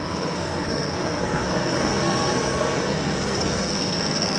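John Deere 7930 tractor's six-cylinder diesel engine running hard under full load while pulling a weight-transfer sledge, growing louder as it comes closer. A steady high whine sits over the engine sound.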